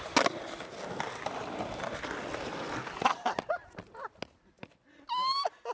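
Skateboard wheels rolling on rough asphalt, with a few clacks of the board, then a louder clack a little before three and a half seconds in, after which the rolling stops. A few lighter knocks follow, and near the end there is a brief high voice call.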